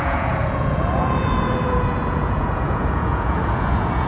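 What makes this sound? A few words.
siren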